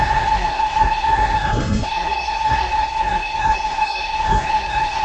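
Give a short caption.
A loud rushing noise.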